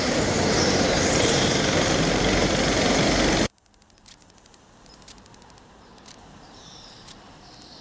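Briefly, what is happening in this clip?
Go-kart racing heard through an onboard camera: a loud, steady din of kart engine and rushing air.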